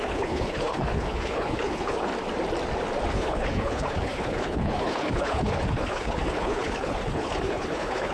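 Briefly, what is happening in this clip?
Mountain stream flowing: a steady rush of water.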